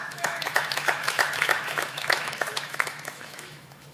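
A congregation applauding: a burst of scattered clapping that starts abruptly and thins out over about three seconds.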